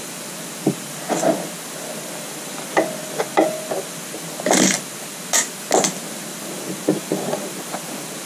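Fabric being handled and pinned by hand: short rustles and light taps and clicks, scattered irregularly, the loudest about four and a half to five and a half seconds in.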